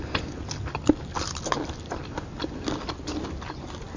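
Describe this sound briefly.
Close-miked chewing and wet mouth sounds of people eating pork and rice with their hands, made up of many short sharp smacks and crunches.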